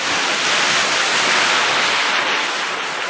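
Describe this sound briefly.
Ocean surf.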